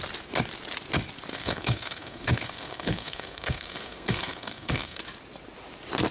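Steel ice chisel striking river ice in a steady rhythm, about one blow every half second or so, chipping a hole through the ice, with a brief pause near the end.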